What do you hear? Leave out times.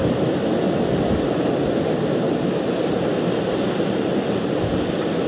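Steady wash of sea surf on a rocky shore, a continuous low rushing noise.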